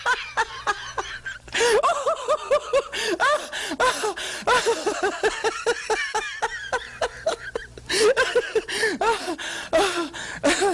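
Laughter: a rapid string of short ha-ha bursts that breaks off briefly twice.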